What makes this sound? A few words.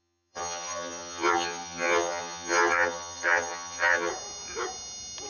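dog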